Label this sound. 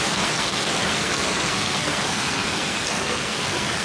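stream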